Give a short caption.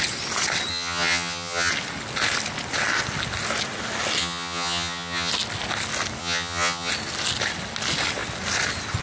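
Footsteps of several people walking on a dirt and gravel path, a faint run of soft steps throughout.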